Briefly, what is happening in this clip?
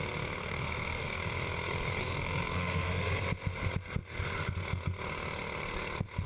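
Racing kart engine running at speed, recorded onboard the kart, its pitch slowly rising and falling through the corners and straights. The sound breaks up with frequent brief dips.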